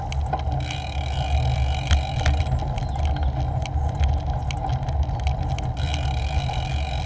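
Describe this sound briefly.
Bicycle ridden along a rough dirt and gravel path: a steady low rumble of tyres and wind on the microphone, with frequent small rattles and clicks.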